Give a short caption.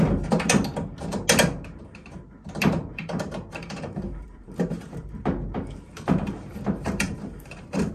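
Irregular clicks, knocks and rustles of hands working inside a furnace's sheet-metal cabinet, pushing a bundle of wires aside to reach the transformer's small mounting screws.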